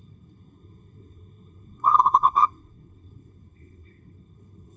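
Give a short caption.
Zebra dove (perkutut) cooing.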